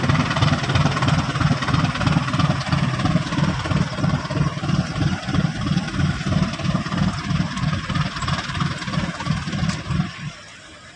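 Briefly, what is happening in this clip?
Boat engine running steadily close by with a fast, even knocking beat.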